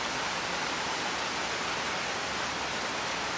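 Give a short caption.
Heavy rain falling steadily: an even, dense hiss with no single drops standing out.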